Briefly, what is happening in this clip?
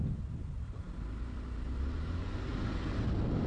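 Wind rushing over a GoPro's microphone with the low rumble of a moving car.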